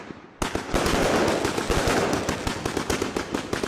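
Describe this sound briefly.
Fireworks for All 'The Gladiator' double compound cake firing loud, rapid volleys of shots that burst overhead. The firing comes in several stretches, each starting abruptly.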